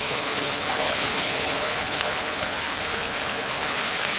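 A large fire burning a wooden boat: a steady rushing hiss of flames with faint crackling.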